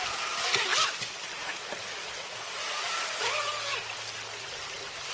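Rushing whitewater creek with a radio-controlled jet boat's jet drive whining, its pitch rising and falling with the throttle. A few sharp splashes come about a second in.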